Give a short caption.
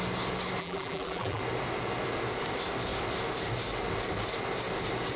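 Graphite pencil scratching across sketchpad paper in quick, repeated shading strokes.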